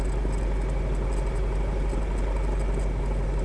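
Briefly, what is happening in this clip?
Cessna 175's piston engine and propeller running at low taxi power, heard close up at the cowling.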